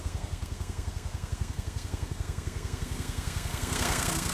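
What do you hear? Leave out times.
Motorcycle engine running at low speed with an even, rapid pulsing beat.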